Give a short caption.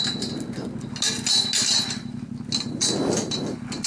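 KTM 1290 Adventure's V-twin idling steadily.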